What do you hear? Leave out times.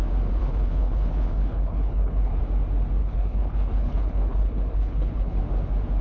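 Ferry's diesel engines heard on board.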